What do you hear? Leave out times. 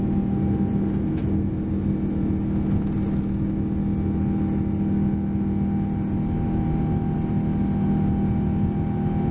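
Boeing 787-9's Rolls-Royce Trent 1000 turbofan engines at takeoff thrust, heard from inside the cabin during the takeoff roll and lift-off: a loud, steady drone over a low rumble.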